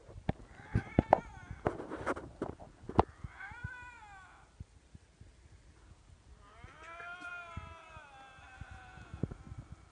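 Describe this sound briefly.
Wild Canada lynx screaming in the woods.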